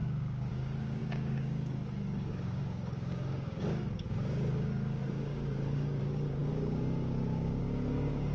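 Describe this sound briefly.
2021 Honda Rancher 420 ATV's single-cylinder engine running steadily under load while climbing a steep trail, its pitch stepping slightly up and down.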